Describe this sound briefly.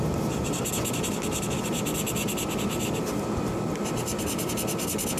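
Felt-tip marker scribbling rapidly back and forth on paper, a fast run of scratchy strokes.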